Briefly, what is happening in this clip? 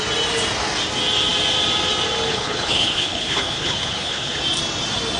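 Busy street traffic.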